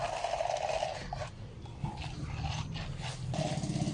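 Ice cubes tipped from a plastic container into plastic cups, clattering with separate clicks. A low engine-like rumble builds under it from about halfway and grows louder near the end.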